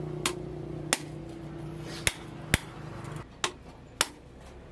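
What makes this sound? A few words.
hammer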